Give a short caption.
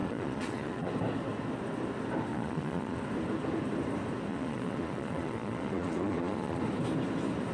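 Seibu 2000 series electric train running, heard from inside the front car as it pulls out and gathers speed. Its wheels click over the rail joints.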